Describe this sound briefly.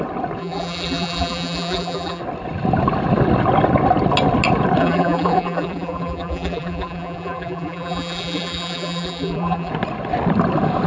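Scuba diver breathing through a regulator, heard through a dive housing.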